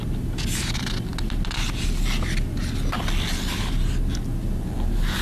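A page of a picture book being turned by hand: paper rustling and sliding, with a few light clicks from the page and fingers partway through and another soft rustle near the end.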